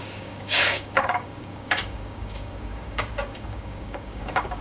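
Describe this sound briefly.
Scattered sharp clicks and taps of a screwdriver and hard plastic parts as the Xbox One's cooling fan is worked loose.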